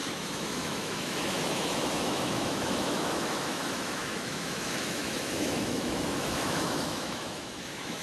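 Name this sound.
ocean waves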